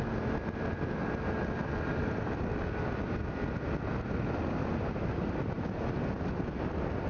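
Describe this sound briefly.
Kawasaki Z1000 inline-four with an aftermarket 4-into-1 exhaust and its db-killer baffle fitted, heard from the saddle while riding.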